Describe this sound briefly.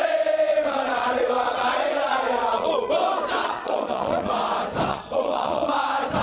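A large company of soldiers chanting and shouting a military yell in unison, with sharp short beats between the shouted phrases.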